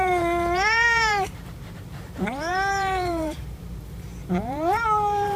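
Tabby cat meowing: three long, drawn-out meows, each rising and then falling in pitch. The first is already sounding at the start, and the third is still going at the end.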